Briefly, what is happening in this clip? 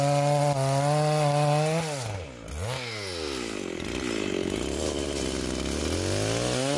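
Two-stroke chainsaw running at full throttle while bucking an oak log.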